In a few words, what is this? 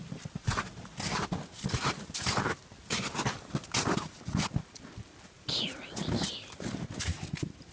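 footsteps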